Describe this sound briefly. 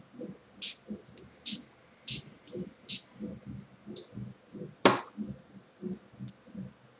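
Hands rubbing and working a client's hand and fingers during a manicure.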